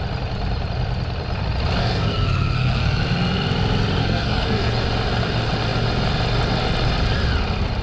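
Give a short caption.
Harley-Davidson Street 750's V-twin engine running as the motorcycle is ridden off the street and through a parking garage. Its pitch rises and falls several times with the throttle.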